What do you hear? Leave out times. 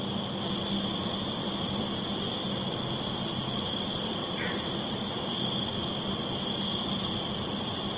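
Crickets and other night insects trilling steadily at a high pitch.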